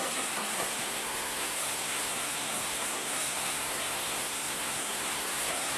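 Steady, even rushing of flowing water, like a mountain river running below, holding at one level throughout.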